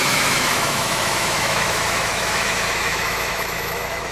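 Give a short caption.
Yellow Volvo city bus running.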